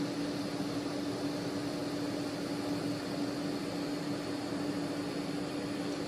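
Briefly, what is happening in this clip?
Steady hiss with a constant low hum during TIG welding of thin 18-gauge stainless steel at about 35 amps, with argon flowing.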